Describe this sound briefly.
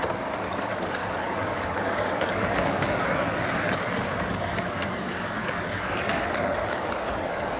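Model electric train running on its track: a steady motor hum with wheels clicking over the rail joints, growing louder as the cars pass close by.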